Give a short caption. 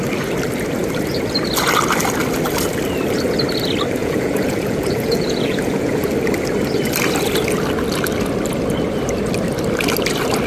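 Shallow stream water flowing steadily over rocks.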